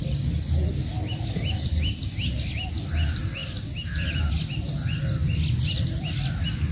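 Birds chirping: a faint run of short rising chirps repeating a little over twice a second, with lower falling calls joining about two and a half seconds in, over a faint low rumble.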